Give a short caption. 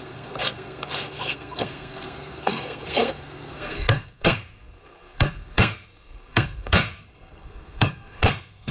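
Hammer striking a wood chisel to cut a hinge mortise in a wooden door jamb.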